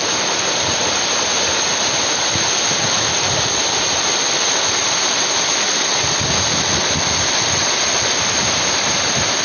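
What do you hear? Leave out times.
Shallow stream rushing over rocks and gravel.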